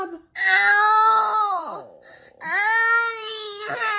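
A young boy crying in two long, high wails, the first sliding down in pitch as it fades, just after his first baby tooth has been pulled.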